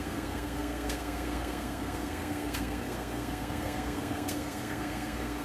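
Steady mechanical hum with one constant mid-low tone, broken by a few faint ticks.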